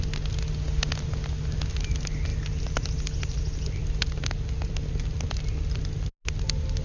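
Fire cakes burning in open flames, with scattered sharp crackles over a steady low rumble; the sound cuts out for a moment near the end.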